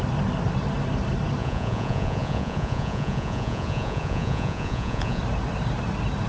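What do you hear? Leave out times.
Steady low rumble of background noise.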